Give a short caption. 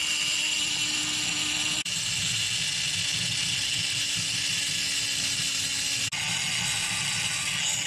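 Flexible-shaft rotary tool grinding a magnesium chainsaw case: a steady high whine with grinding noise.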